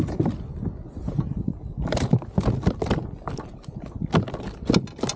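Irregular knocks and slaps as a freshly landed fish is handled in a landing net on a plastic kayak, thickest in the second half, over a steady low wind rumble.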